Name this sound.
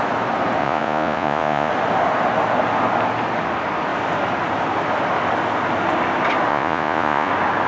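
traffic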